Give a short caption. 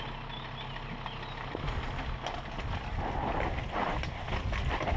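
Downhill mountain bike rolling onto a rough dirt trail.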